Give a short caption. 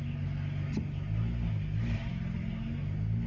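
Freshly swapped BMW N54 straight-six engine running, heard from inside the car's cabin.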